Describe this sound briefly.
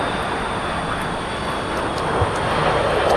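Airbus A330 jet airliner on final approach.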